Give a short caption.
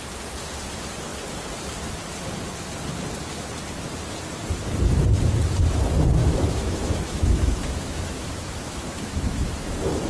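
Steady rain with thunder.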